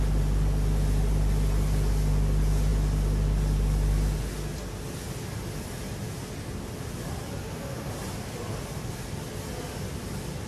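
Optical color sorter for washed PET flakes running: a steady low hum under a broad hiss of air. The hum cuts off abruptly about four seconds in, leaving the steady hiss.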